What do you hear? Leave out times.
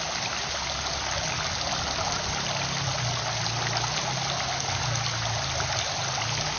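Running water: a steady, even trickling rush with no breaks, and a faint low hum underneath.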